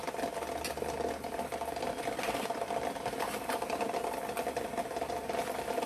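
Water at a rolling boil in a stainless steel pot, with eggs knocking and rattling against the pot in a rapid, continuous patter, and a few sharper clinks of a metal spoon against the pot.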